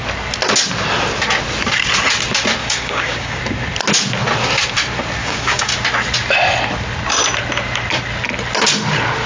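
A nail gun firing three single shots a few seconds apart, fastening vinyl J-channel trim up into the porch ceiling framing.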